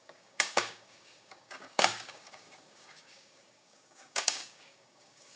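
Plastic bottom cover of a Sager NP8157 laptop being pried off, its clips snapping loose in a few sharp clicks. Two come close together about half a second in, a louder one follows about one and a half seconds in, and another pair comes later.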